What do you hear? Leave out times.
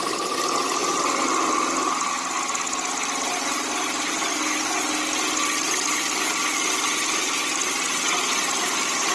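Kitchen towel paper rewinding and glue-lamination machine line running.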